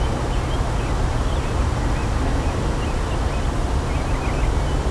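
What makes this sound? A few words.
birds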